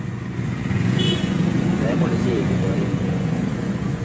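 Road traffic: a motor vehicle engine running close by, a low steady rumble that swells a little in the middle, with faint voices under it.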